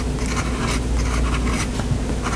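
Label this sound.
fountain pen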